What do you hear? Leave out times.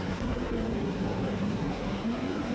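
Pencil sketching on drawing paper: light scratchy strokes over a steady low hum.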